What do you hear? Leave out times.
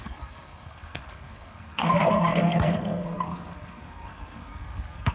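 A basketball bouncing on an outdoor asphalt court in single sharp thuds.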